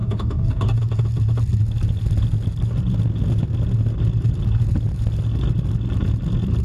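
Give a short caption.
Rocky Mountain Construction hybrid roller coaster train heard from its rear car.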